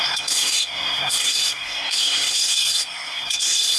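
Power tool working wood: a steady motor whine under five rough bursts of work, each about half a second to a second long.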